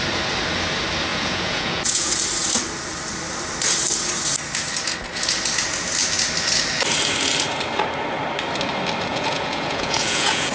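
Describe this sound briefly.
Stick (arc) welding crackling and hissing, dense with fine pops, the sound changing abruptly a few times as it cuts between separate welds.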